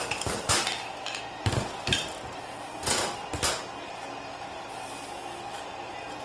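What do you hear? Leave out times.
Metal transmission parts clinking and knocking as a TH350 valve body and its steel valves are handled on a steel workbench.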